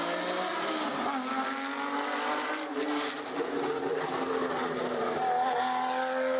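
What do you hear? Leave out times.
Datsun 280Z race car's straight-six engine running hard under load.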